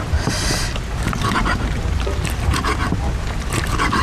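Cleaver chopping cooked pig lung on a round wooden chopping board: irregular sharp knocks of the blade striking the wood, with lighter taps and scrapes between them.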